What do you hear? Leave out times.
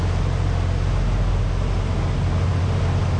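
Steady, loud low rumble of a boat under way, with an even rushing noise over it.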